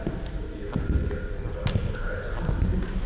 Köllnischer Park, Märkisches Museum, Berlin - walking, Berlin 1945/46 on the walls ...
Sonopoetic paths Berlin